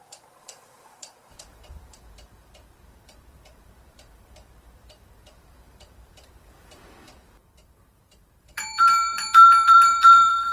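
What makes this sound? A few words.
bell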